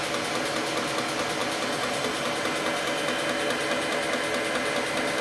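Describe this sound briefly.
Milling machine running.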